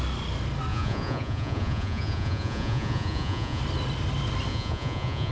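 Motorcycle engine of a tricycle running steadily while riding, heard from inside the sidecar: a loud, even low rumble with road noise.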